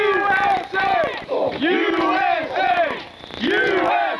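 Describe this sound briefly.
A small crowd of children shouting and cheering, many high voices overlapping in rising and falling calls.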